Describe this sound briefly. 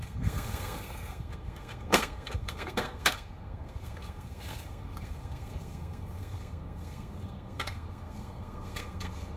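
Scattered clicks and knocks of laser printer parts being handled during disassembly.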